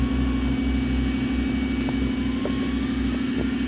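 Rock-crawler buggy's engine running at a steady low speed as it crawls up a steep rock face, a constant hum over a low rumble, with a few faint ticks in the second half.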